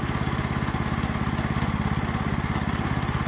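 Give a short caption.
Small gasoline engine of a Woodland Mills HM122 portable bandsaw mill running steadily.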